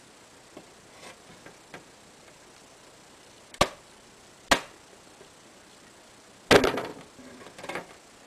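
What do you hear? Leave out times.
Camera handling noise.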